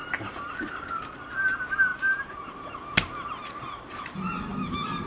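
Garden birds chirping, over a few sharp clicks of a hoe striking the soil, the loudest about three seconds in. A low steady hum comes in near the end.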